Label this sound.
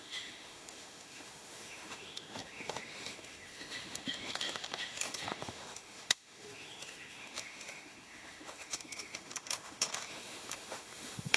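animal call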